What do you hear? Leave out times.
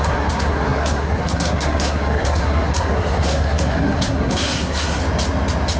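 Union Pacific GE AC44CW-type diesel-electric locomotives running: a steady, deep engine drone with a dense stream of sharp clicks over it.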